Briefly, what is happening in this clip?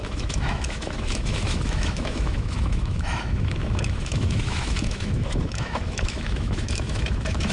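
2020 Specialized Pitch mountain bike rolling fast downhill over leaves, roots and rocks: its tyres crunch through the leaf litter while the chain and frame rattle and clatter over each bump, under a steady rumble of wind on the microphone.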